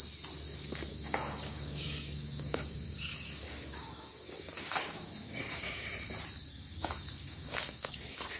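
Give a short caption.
Steady high-pitched drone of insects.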